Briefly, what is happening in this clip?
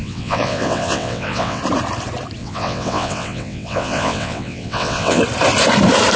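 Wading through shallow water, sloshing and splashing step by step.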